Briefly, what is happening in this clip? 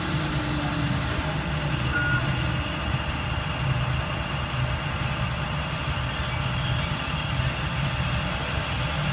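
Tow truck's engine idling steadily.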